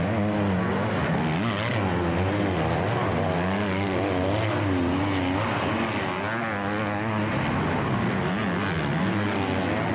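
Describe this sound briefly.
Several 250cc motocross bikes racing, their engines revving up and down as the riders open and close the throttle over the track's bumps.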